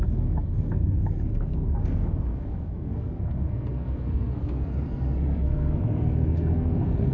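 Heavy truck's diesel engine and road noise heard inside the cab while cruising on the highway: a steady low drone with no gear changes.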